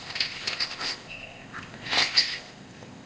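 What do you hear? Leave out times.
A soft rustling.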